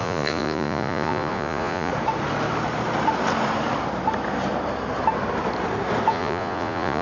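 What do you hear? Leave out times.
Street traffic: cars driving past over a steady city hum.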